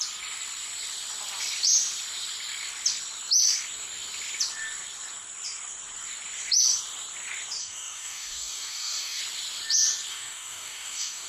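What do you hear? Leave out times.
Forest ambience: a steady high-pitched insect drone.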